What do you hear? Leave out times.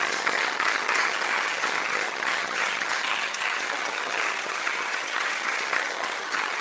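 Audience applauding.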